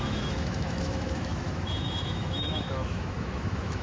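Steady rumble of road traffic, with faint voices of people talking nearby.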